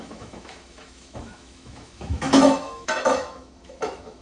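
Kitchen clatter: pots, pans and utensils knocking and clinking in a string of separate strikes. The loudest is a metal clank with a short ring a little past halfway.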